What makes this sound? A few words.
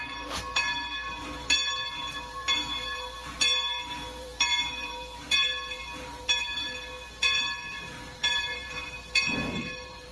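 locomotive bell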